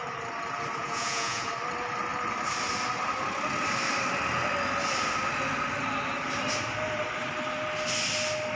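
Large coach bus pulling away across a wet, puddled terminal apron, its engine running with a steady whine and repeated short hisses about once a second.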